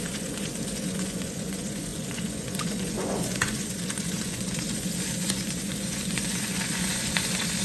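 Chicken pieces sizzling steadily on a hot ridged grill pan while melted butter is brushed over them. A few light clicks sound through the sizzle.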